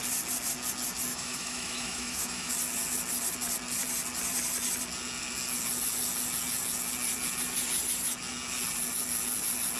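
Electric nail drill spinning a white cleaning brush bit against a carbide barrel bit to clean it. A steady motor hum runs under a scratchy rubbing hiss that comes in four stretches, with short breaks about one and a half, four and a half and eight seconds in.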